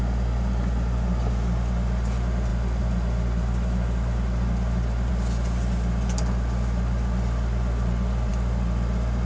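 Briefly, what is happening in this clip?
A steady low hum, with a few faint light taps and rustles as a ribbon spool is handled.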